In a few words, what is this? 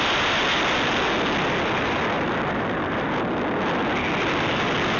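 wind noise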